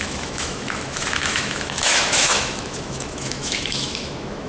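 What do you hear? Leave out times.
Padded kraft bubble mailer being torn open and handled.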